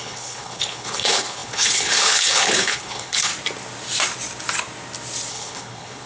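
Fiskars sliding-blade paper trimmer cutting white cardstock: a sharp click about half a second in, then the scraping run of the blade through the card, followed by lighter taps and paper shuffling as the pieces are handled.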